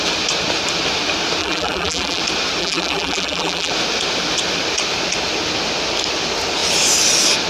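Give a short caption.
Eating biryani by hand: scattered small clicks and smacks of chewing and of fingers working the rice on the plate, over a steady hiss.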